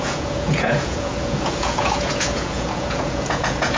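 A few light, sharp clicks and taps from plastic iced-coffee cups being handled, with ice shifting in the cup, several coming in quick succession near the end.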